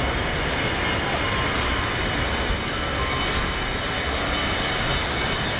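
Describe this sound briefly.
Boeing 777-200 twin-jet landing: steady engine noise with a high whine whose tones glide downward as the aircraft passes at touchdown.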